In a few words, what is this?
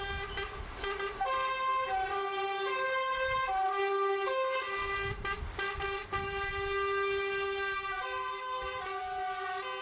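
air horn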